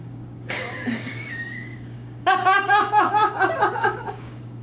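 Women laughing: a breathy giggle about a second in, then a burst of open, pulsing laughter from about two and a half seconds.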